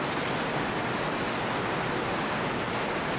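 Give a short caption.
Steady, even rushing noise that holds level throughout, with no distinct events.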